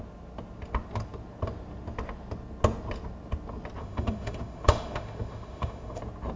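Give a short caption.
Irregular small clicks and taps of fingers and a small tool against the plastic and metal parts inside a Pioneer PD-DM802 CD changer's disc mechanism.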